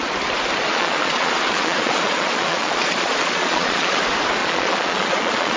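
Steady rush of a mountain river's water flowing over stones, an even hiss with no breaks.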